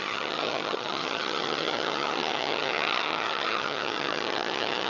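Boeing 747-400 freighter's four jet engines at takeoff thrust as it lifts off and climbs: a loud, steady roar.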